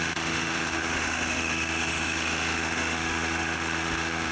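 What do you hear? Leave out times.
A gyrocopter's Subaru EA-81 flat-four engine, driving the pusher propeller through an NSI gearbox, holding a steady cruise drone with wind rush.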